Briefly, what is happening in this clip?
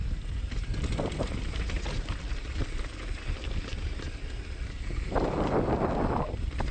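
Downhill mountain bike running fast down a dirt trail: wind buffeting the microphone, tyres rushing over the dirt in three louder surges, and short clattering over bumps.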